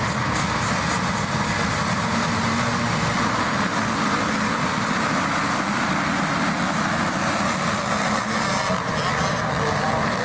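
A pack of motocross bikes at full throttle together off a race start, their engines merging into one loud, dense, unbroken noise.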